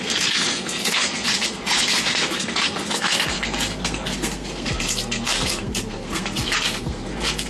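Foil wrapper of a Yu-Gi-Oh! Metal Raiders booster pack crinkling and tearing as it is pulled open by hand, a quick run of sharp crackles.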